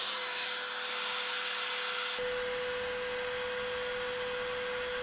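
CNC router spindle motor of a MillRight Carve King 2 switching on and spinning up: its whine rises in pitch for about half a second, then holds a steady high whine as it runs free, before any cutting.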